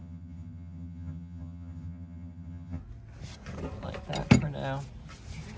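Metal clinks from a steel pipe wrench with a cheater pipe working a steam radiator's valve fitting, with a sharp metal clank a little past halfway.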